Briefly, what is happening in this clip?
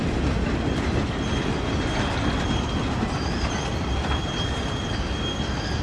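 Freight train cars, covered hoppers and boxcars, rolling past at close range with a steady rumble and clatter of wheels on the rails. Past the two-thirds mark a thin, steady, high wheel squeal sets in and holds.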